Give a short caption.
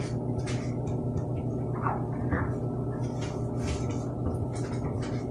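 Cloth and rubber-gloved hand wiping kitchen cabinet doors and an oven's glass front, with several short knocks and clacks against the cabinet doors, over a steady low hum.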